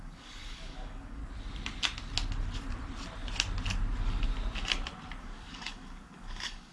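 Hand screwdriver working the small screw of a Busch & Müller IQ-Tec bicycle headlamp, with scattered light clicks and scrapes of metal on plastic. A low rumble from handling swells between about a half and five and a half seconds in.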